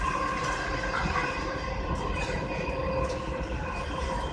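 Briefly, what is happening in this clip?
Dubai Metro Red Line train running at speed, heard from inside the carriage: a steady low rumble with an even, unchanging whine of several tones over it and a few faint clicks.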